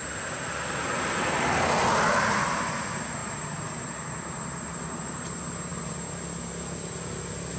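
A vehicle passing on the road: its noise swells to a peak about two and a half seconds in and fades, over a steady background rumble.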